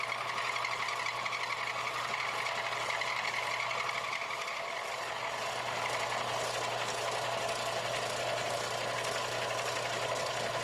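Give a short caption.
End mill taking a tenth-of-an-inch side cut along the edge of a rough cast-iron casting.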